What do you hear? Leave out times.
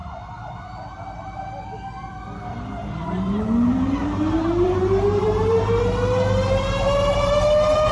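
Fire engine sirens: a fast yelp over a slower wail, with long horn blasts, as the truck approaches and passes.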